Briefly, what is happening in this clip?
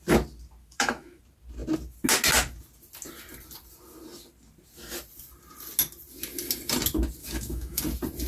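Clicks, taps and light rattles of hand tools and small parts as components are fitted back onto a two-stroke petrol string trimmer.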